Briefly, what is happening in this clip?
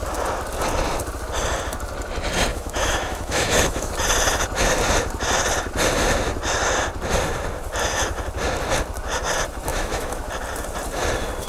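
Motorcycle ridden over a rough off-road track, its engine running under a heavy low rumble with many short knocks and rattles.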